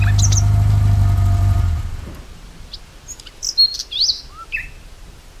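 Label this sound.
birds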